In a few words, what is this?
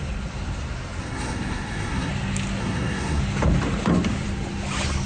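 car door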